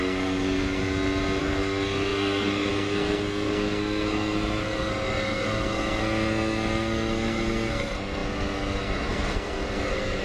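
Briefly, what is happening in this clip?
Lambretta scooter engine heard from onboard at road speed.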